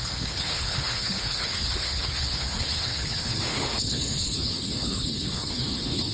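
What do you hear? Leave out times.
Hot oil sizzling steadily around shoestring fries shallow-frying in a pan.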